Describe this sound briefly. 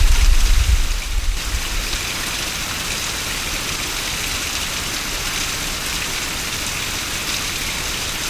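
Steady hiss throughout.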